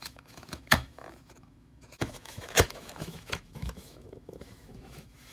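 A cardboard box being opened by hand: the lid's tuck flap is worked free and the lid lifted, with cardboard scraping and rustling and a few sharp taps and knocks. The loudest are about one second and about three seconds in.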